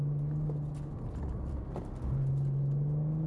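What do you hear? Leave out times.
Nissan 300ZX Twin Turbo's 3.0-litre twin-turbo V6 heard from inside the cabin, driven hard through an autocross course: the engine note climbs in pitch under acceleration again and again, dropping back each time the driver lifts or brakes for the next turn.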